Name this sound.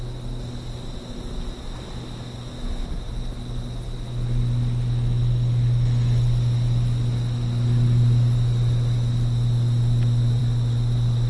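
engine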